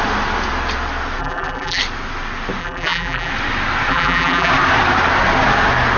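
Fuel pump module parts handled on a glass-topped counter: a few light plastic clicks, then one sharp knock about three seconds in as the electric fuel pump motor is set down on the glass, over steady workshop background noise.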